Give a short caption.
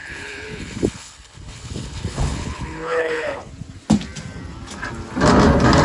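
Cattle in a barn mooing several times.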